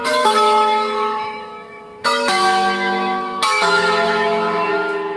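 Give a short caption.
A ring of eight church bells in C, cast by Luigi Cavadini in 1925, rung by hand. About ten single strokes of different bells sound one after another at uneven intervals, each ringing on and dying away, with the deeper bells sounding in the later strokes.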